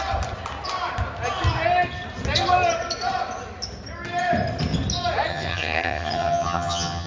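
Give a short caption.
Basketball bouncing on a hardwood gym floor during live play, repeated short thuds, mixed with indistinct shouting from players and crowd in the large hall.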